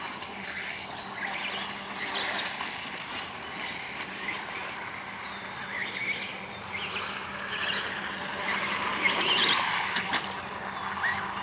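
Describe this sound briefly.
Radio-controlled model dirt bike's motor whining, its pitch rising and falling as the throttle changes.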